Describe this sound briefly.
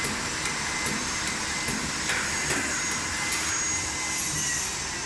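Cylinder flanging machine forming the rim of a large stainless-steel shell.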